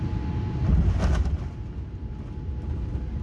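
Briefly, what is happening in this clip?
Boeing 787-8 landing, heard from a window seat in the cabin: a steady rumble with a thin whine.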